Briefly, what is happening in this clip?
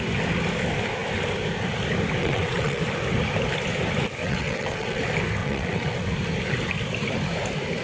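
Large waterfall and the cascades below it rushing.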